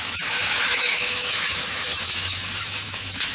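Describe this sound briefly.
Oil sizzling steadily around a black pomfret shallow-frying in a cast-iron skillet.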